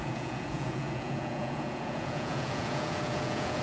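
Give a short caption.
Lennox high-efficiency gas furnace running steadily with its burners lit and its front cover off, while the gas valve's outlet pressure is trimmed down to 3.5 inches water column.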